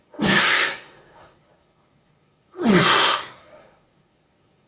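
A man breathing out hard with the effort of seated dumbbell curls: two loud exhalations about two and a half seconds apart, each starting with a brief grunt that falls in pitch.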